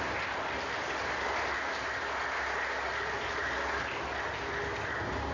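Audience applauding: dense, even clapping that swells just after the start and then holds steady.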